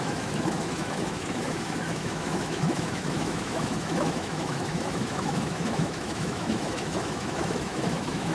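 Steady splashing, trickling water, with a brief sharp bump just before it cuts off suddenly near the end.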